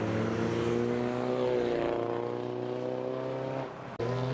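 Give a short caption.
Modified cars accelerating hard away one after another, their engines revving up and dropping with each gear change.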